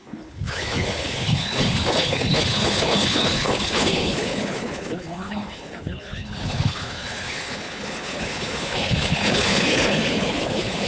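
Radio-controlled Tamiya Clod Buster–style monster trucks launching from a standing start about half a second in and racing over dirt: electric motors whining with rising pitch and tyres churning the loose surface. Voices are heard briefly partway through.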